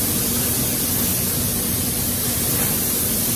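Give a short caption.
Compressed-air paint spray gun hissing as it sprays paint.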